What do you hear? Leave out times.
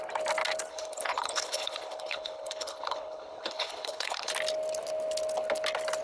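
Plastic-wrapped bundles of foam insulation board being handled and stacked off a pickup bed: scattered sharp knocks, clicks and crackles of the wrap and foam, over a steady faint whine.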